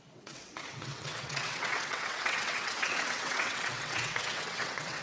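Audience applauding. The clapping starts about half a second in, holds steady, then begins to die away near the end.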